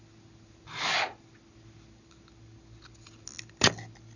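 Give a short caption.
Slime and soft foam clay handled and mixed by hand in a glass bowl.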